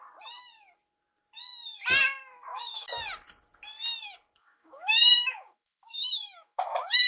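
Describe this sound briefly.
Kittens mewing over and over in short, high-pitched calls that rise and fall in pitch, begging for food.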